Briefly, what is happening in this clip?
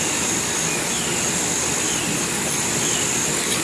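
Steady high-pitched insect chorus.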